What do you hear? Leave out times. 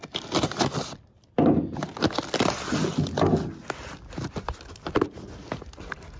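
Cardboard boxes and paper wrapping being handled and shifted about.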